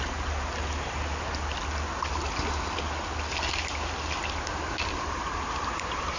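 Steady low rumble and hiss of handling noise on a phone microphone, with a handful of short sharp clicks from about three and a half seconds in.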